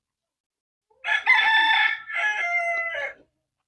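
A rooster crowing once, about a second in: one call of roughly two seconds, held on a high pitch and then stepping down to a lower one for its second half.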